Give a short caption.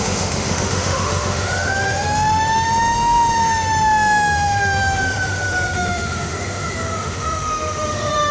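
Sirens on antique fire trucks winding up and slowly falling away, several at once at different pitches, over the low running of the trucks' engines.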